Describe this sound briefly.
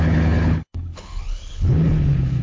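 Bugatti Chiron's quad-turbo W16 engine running steadily.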